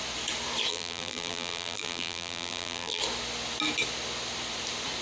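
Metal spoon clinking and scraping against a ceramic bowl of rice in water, with soft wet eating sounds: about eight short, separate sounds, a few of them ringing briefly, over a steady low hum.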